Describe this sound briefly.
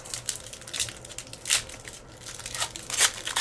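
Foil trading-card pack wrappers crinkling and tearing as the packs are opened by hand, in irregular sharp crackles, over a low steady hum.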